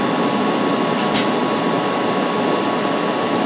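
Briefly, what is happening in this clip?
Steady rushing noise on a nest camera's outdoor microphone.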